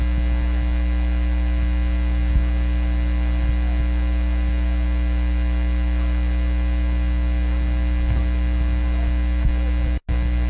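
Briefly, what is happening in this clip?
Steady electrical mains hum from the sound system, a low buzz with evenly spaced overtones and a few faint clicks.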